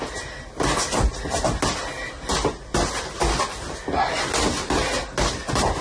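Boxing gloves thudding as punches land on a guarding sparring partner's gloves and headgear: about a dozen irregular blows, the sharpest about two-thirds of the way through.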